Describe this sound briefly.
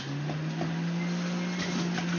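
Electric centrifugal juicer's motor running, its pitch sagging several times under load as produce is pushed down the chute, with clicks and rattles of pieces hitting the spinning basket.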